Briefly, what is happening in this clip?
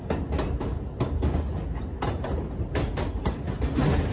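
Subway train running on elevated steel track, with a steady rumble and wheels clicking over rail joints.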